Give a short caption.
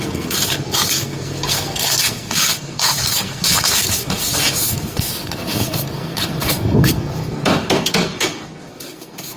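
Metal pipe being drawn along wet sand-and-cement render to form a moulding.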